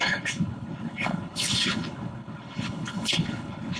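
A few light clicks and knocks and a short scraping rush from hands and tools working at a pickup truck's wheel during a tire change.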